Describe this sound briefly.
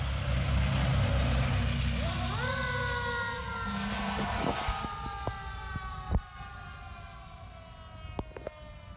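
Fire engine passing with its siren sounding.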